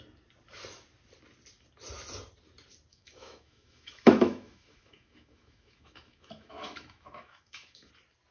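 Glass noodles being slurped and chewed at the table: a slurp at the start, then a few short, scattered slurping and chewing noises. About four and a half seconds in comes one brief, louder grunt-like vocal sound.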